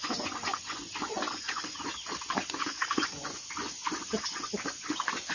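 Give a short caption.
Chickens clucking over steady outdoor ambience with a constant high hiss, broken by three brief dropouts.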